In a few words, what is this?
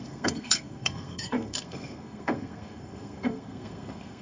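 clock and cutlery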